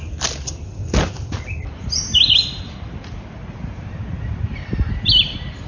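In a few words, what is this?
bird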